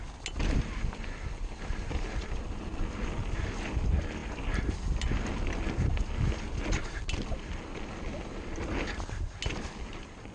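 Mountain bike descending a dirt trail at speed: wind buffeting the camera microphone and tyres rumbling over the ground, with a few sharp clacks and rattles from the bike over bumps. The rush eases off near the end.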